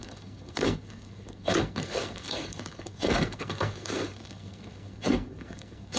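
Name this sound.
slime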